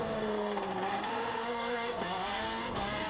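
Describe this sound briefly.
A 125cc KZ shifter kart's two-stroke engine at full racing pace, heard close up from the kart itself.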